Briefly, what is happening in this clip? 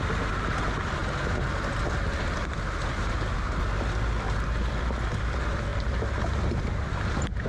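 Safari jeep driving along a rough dirt track, its engine and tyres running under a steady, heavy rumble of wind on the microphone.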